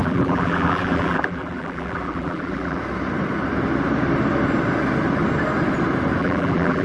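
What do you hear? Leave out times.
Peterbilt semi tractor's diesel engine running as the truck rolls slowly past, with road traffic noise behind it.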